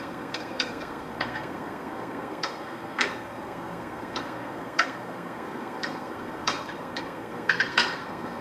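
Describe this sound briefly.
Glass mixing bowl clinking and knocking against the aluminium plate under it while cookie dough is kneaded and pressed by hand: irregular sharp clicks, some in quick clusters, over a steady background hiss.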